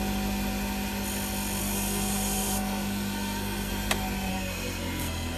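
Mini wood lathe running at a steady speed, its motor giving a steady hum. About one and a half seconds in comes a brief hiss as a pencil marks the spinning spalted maple blank, and a single sharp click follows a couple of seconds later.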